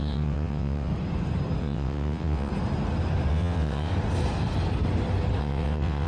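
City street ambience: a steady low rumble of vehicle traffic, swelling slightly around the middle.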